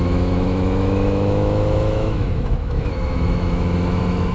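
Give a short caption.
Kawasaki Z900RS's inline-four engine pulling uphill in a fairly low gear.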